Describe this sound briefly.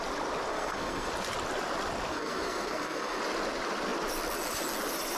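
Shallow, stony mountain river rushing over rocks, a steady water noise.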